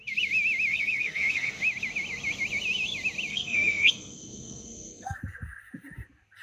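A person whistling a fast warbling note for about four seconds, ending in a quick upward sweep, followed by fainter sounds.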